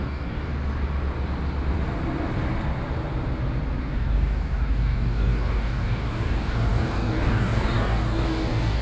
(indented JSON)
{
  "title": "Nanbin Rd., Hualien City - Traffic Noise",
  "date": "2013-11-05 13:21:00",
  "description": "Because near the port, Many large trucks traveling through, Binaural recordings, Sony PCM D50+ Soundman OKM II",
  "latitude": "23.97",
  "longitude": "121.61",
  "altitude": "8",
  "timezone": "Asia/Taipei"
}